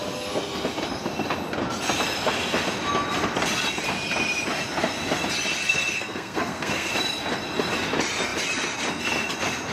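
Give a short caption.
Container freight train's loaded flatcars rolling past close by, a steady dense rattle and clatter of wheels on rail, with many short high-pitched squeals from the wheels.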